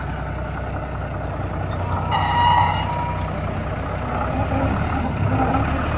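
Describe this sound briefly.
Small diesel locomotive's engine running steadily as it pulls away with its train.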